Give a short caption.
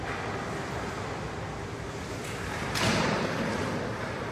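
Ice hockey game in an echoing rink.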